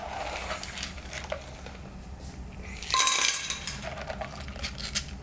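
Clam shells clinking and rattling against each other and a plastic container as the clams are drained and handled, with one louder clatter about three seconds in. A steady low kitchen hum runs underneath.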